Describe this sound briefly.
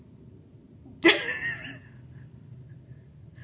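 A woman's wordless shocked reactions, muffled by the hand over her mouth.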